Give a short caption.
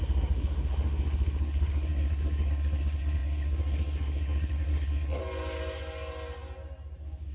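GE diesel freight locomotives passing close by with a loud, steady engine rumble.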